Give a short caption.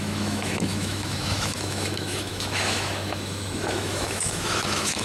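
Steady low hum heard at the foot of an Enercon E-40 wind turbine tower.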